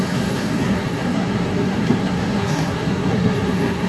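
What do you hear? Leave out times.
Steady background hum throughout.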